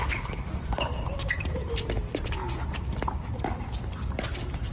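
Pickleball rally: sharp pops of paddles hitting the hollow plastic ball, five hits at uneven intervals of about a second, the loudest about a second in.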